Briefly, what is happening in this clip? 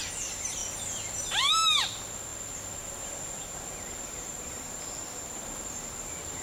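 Outdoor evening chorus: birds calling over a steady, high-pitched insect shrill.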